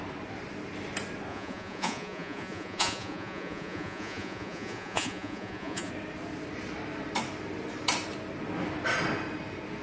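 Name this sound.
capacitor discharge unit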